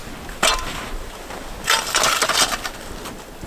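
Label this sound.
snow shovel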